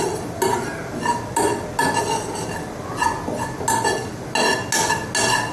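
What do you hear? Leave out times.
A metal spoon stirring cumin seeds as they dry-roast in a non-stick frying pan.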